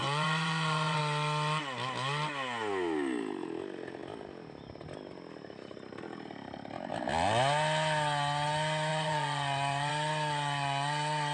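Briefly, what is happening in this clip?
Two-stroke chainsaw held at high revs while its bar cuts through a log, the engine pitch wavering slightly under the load.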